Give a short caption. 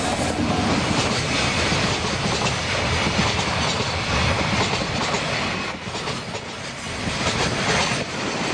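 Freight train hauled by a JR Freight EF65 electric locomotive passing close by, its container wagons rolling past with a steady rumble and wheels clacking over the rail joints.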